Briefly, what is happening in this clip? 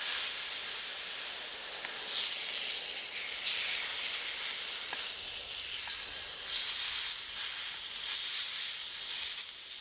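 Chicken breast sizzling in a hot frying pan on a portable gas stove, with a few clicks of metal tongs as it is turned and lifted out.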